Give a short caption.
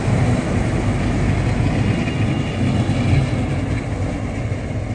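SA133 diesel multiple unit running past on the track: a steady rumble of wheels on rails with the diesel engine's low hum.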